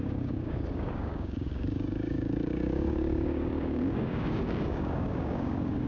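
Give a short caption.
Motocross bike engine revving up and down again and again as it is ridden around a dirt track, pitch climbing and dropping with throttle and gear changes.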